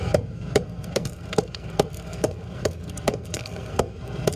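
Claw hammer chipping a thin layer of stucco off a wall: a quick, irregular series of sharp taps, about three a second.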